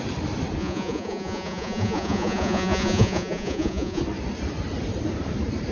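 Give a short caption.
Freight train rolling past, its wheels clattering steadily over the rail joints.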